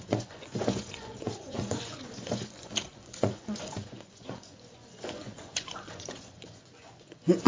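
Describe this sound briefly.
Close-up chewing of pork innards and rice.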